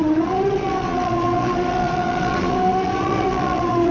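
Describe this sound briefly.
Gordon Murray T50's Cosworth-built V12 at full throttle on a lap.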